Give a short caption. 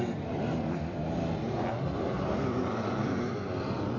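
Several sidecar motocross outfits' engines racing together, their revs rising and falling as the riders accelerate and shift.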